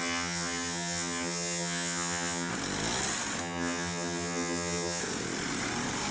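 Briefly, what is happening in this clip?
Off-road enduro motorcycle engines revving as bikes ride one after another through a muddy woodland section, the engine pitch rising and falling with the throttle.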